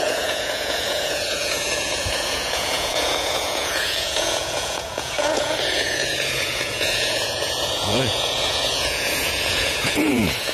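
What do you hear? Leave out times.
An IDC Direct Linc FX spirit box sweeping through radio stations through its small speaker: a steady static hiss broken by brief garbled voice-like snippets.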